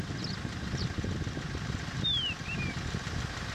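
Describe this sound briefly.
Safari vehicle's engine running.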